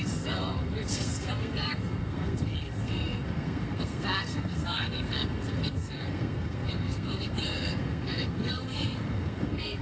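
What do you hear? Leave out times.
Steady low rumble of road and engine noise inside a moving car's cabin, with a woman talking over it.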